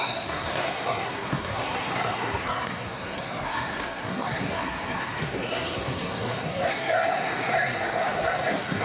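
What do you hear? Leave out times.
Basketball game in a large, echoing gym: a ball bouncing on the hardwood and voices of players and onlookers throughout.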